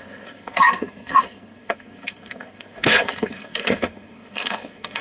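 Handling noise from hands working a jack plug and its cable in a subwoofer's socket: a few scattered sharp knocks and clicks, the loudest about two and a half seconds in, with two short squeaks about half a second in.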